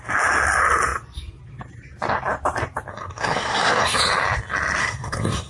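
Zebra finches fluttering and scrabbling against wire cage mesh: several bursts of noisy rustling, each up to about a second long, with short quiet gaps between.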